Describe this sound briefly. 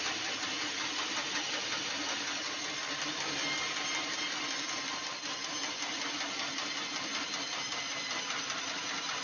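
Band sawmill running steadily, its blade sawing a thick slab off a black acacia log.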